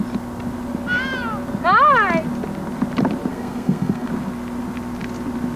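Two short high-pitched vocal calls, each rising then falling in pitch, the second louder, over a steady low hum.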